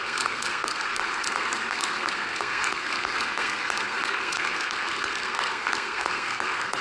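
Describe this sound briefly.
Audience applause.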